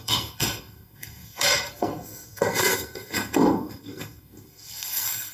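A series of short knocks and taps as hands pat a ball of dough in a stainless steel bowl and a plate is set down over the bowl as a lid.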